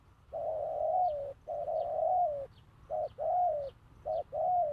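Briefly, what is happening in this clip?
Spotted doves cooing over and over in quick runs of short coos with only brief gaps. Faint high chirps repeat steadily behind them.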